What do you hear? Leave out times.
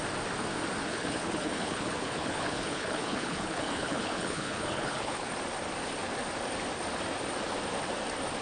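Steady rush of running water.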